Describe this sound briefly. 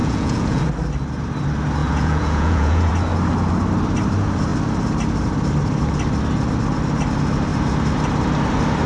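Steady wind rush and road noise from riding a bicycle, with motor traffic.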